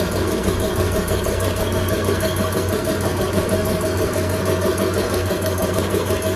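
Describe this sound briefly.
Belt-driven piston air compressor running steadily: the electric motor and pump head keep up a fast, even pulsing beat from the pump strokes.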